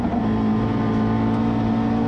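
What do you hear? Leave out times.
Rally car engine heard from inside the cabin, driven hard on a gravel stage: the engine note holds high, drops sharply and climbs again several times as the driver brakes and changes gear. Frequent sharp knocks and rattles from gravel and bumps hitting the car.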